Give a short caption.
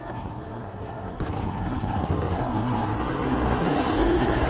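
City road traffic: a steady wash of passing cars.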